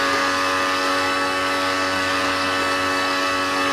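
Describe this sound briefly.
TEANDE 3800 PSI electric pressure washer running and spraying, with a steady motor-and-pump whine.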